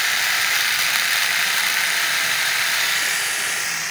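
Handheld battery-powered Kemei epilator running steadily while pressed to facial hair on the cheek, its tweezer head pulling the hairs out by the root. It gets a little quieter near the end as it is drawn away from the skin.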